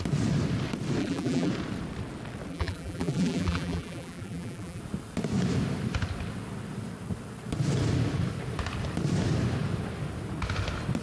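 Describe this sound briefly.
Aerial fireworks display.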